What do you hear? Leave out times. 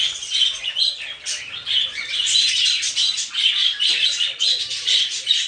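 A flock of budgerigars chattering and warbling continuously, many birds at once.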